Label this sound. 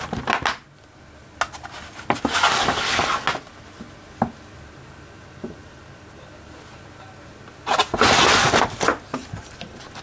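handling noise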